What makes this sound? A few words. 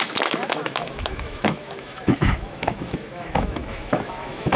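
audience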